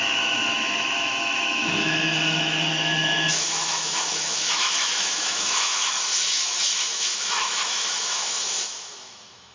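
MR-1 gantry CNC mill's end mill cutting aluminum under coolant mist, a steady whine. About three and a half seconds in, a compressed-air blow gun starts a strong steady hiss as it blasts chips and coolant off the part, and cuts off about nine seconds in.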